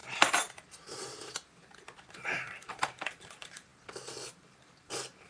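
Scattered soft clicks, taps and rustles of small objects being handled, with brief pauses between them.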